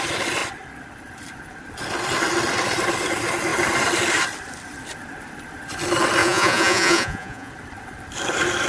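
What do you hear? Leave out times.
Bandsaw cutting a glued-up hardwood block in a string of short straight relief cuts.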